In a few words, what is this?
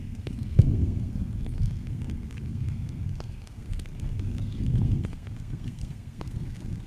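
wind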